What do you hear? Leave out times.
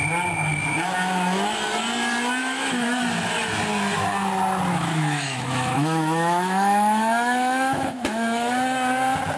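Rally cars' engines revving hard through a tight corner, the pitch climbing and dropping repeatedly with throttle and gear changes.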